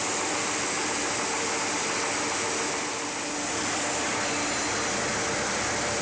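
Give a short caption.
Puff snack extruder machine running steadily.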